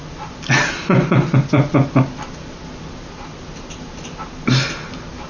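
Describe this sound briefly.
A man laughing.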